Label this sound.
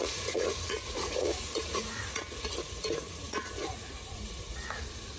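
frying food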